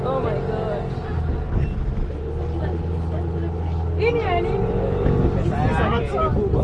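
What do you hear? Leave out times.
Outboard motor of a covered wooden passenger boat running steadily while under way, with people's voices over it.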